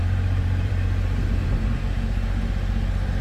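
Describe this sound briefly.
Diesel engine of a JCB 3DX backhoe loader running steadily.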